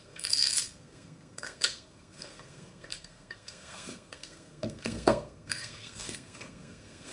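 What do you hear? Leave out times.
3D-printed plastic star knobs and wooden knobs with steel bolts being handled: irregular clicks and clatters as they are picked up, knocked together and set down on a tabletop.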